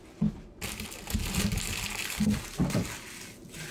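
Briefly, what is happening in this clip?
Trading cards and their packaging being handled on a table.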